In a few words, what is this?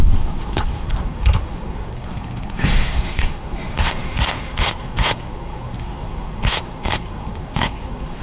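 computer keyboard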